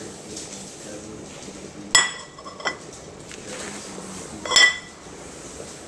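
A plate set down and moved on a stone countertop: two sharp clinks with a brief ring, about two and a half seconds apart, with light handling rustle between them.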